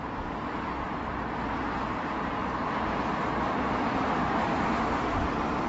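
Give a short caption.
A vehicle running steadily.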